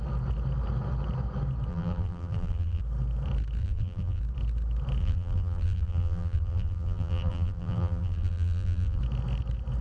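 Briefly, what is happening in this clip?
Steady low rumble of wind buffeting the microphone of an action camera on a racing bicycle moving at speed in a road-race peloton, mixed with the hiss of road-bike tyres rolling on asphalt.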